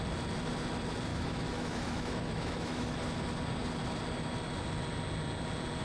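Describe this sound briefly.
Bixler 2 RC plane in flight, heard from its onboard camera: the electric motor and pusher propeller humming steadily under heavy airflow rush.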